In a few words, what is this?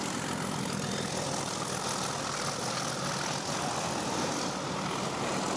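diesel locomotive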